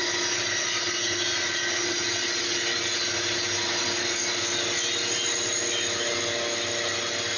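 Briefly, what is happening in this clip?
CNC wood-turning lathe running: a steady motor whine under a continuous high hiss of the cutter working the spinning wooden blank.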